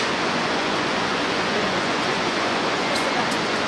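Steady, unbroken rush of fast river water from the Bhote Koshi.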